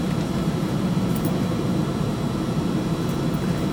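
Steady low hum with a light hiss: background room tone, with no distinct event standing out.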